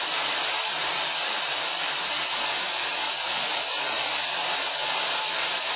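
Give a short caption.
Friction stir welding of aluminium: a steady, loud hissing rush from the welding machine at work, its spinning tool travelling along the seam with a nozzle blowing at the tool.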